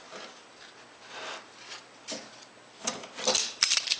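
Pine template strips being slid and rubbed against one another on a plywood bench top, then a quick run of light clicks and knocks from about three seconds in.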